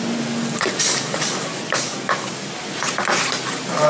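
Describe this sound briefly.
Metal spoon stirring thick, wet egg-and-flour batter in a bowl: a soft squelching, with the spoon clinking sharply against the bowl now and then at irregular intervals.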